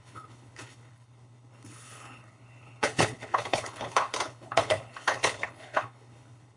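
Hard plastic cutting plates and a die being handled and fed into a Stampin' Cut & Emboss die-cutting machine: a soft scrape about one and a half seconds in, then a quick run of sharp clacks and knocks.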